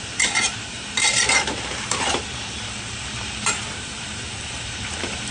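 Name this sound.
stirring pot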